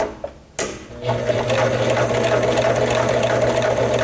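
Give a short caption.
Heavy-duty walking-foot sewing machine stitching through a thick fold of fabric and webbing: it runs briefly, stops, gives a single click.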